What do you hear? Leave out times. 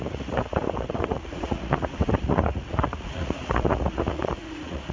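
Strong wind buffeting the microphone in irregular gusts, over the rush of waves and water along the hull of a fast-sailing catamaran.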